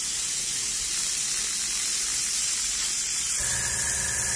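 Gravity-feed airbrush spraying a fine coat of chipping fluid: a steady hiss of air and atomised fluid. A low steady hum joins it about three and a half seconds in.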